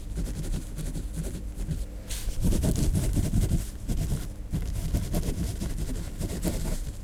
A 2/3 full plastic ballpoint pen writes in blue on a blanco A4 paper. Recorded with a Zoom H5N.
paper, ballpoint, pen, write, scribbling, writing, signature